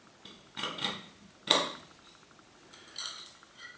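A few light metallic clinks and knocks, the sharpest a little under two seconds in, as a wooden plate carrying a threaded steel rod with nuts and washers is fitted onto a metal 5-litre beer keg.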